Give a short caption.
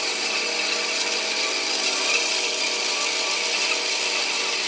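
Bandsaw running and cutting lengthwise through a bark-covered log: a steady, high-pitched hiss of the blade through the wood.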